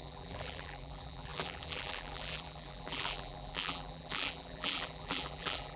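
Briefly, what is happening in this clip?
A bunch of green leaves swept in quick scratchy strokes across the lid of a metal pot buried in an earth pit, brushing off ash and soil.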